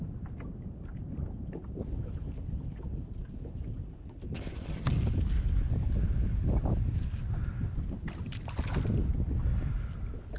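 Wind buffeting the microphone over choppy water, with water lapping at an aluminium boat's hull; the wind gets stronger about four seconds in. A few knocks from gear being handled come near the end.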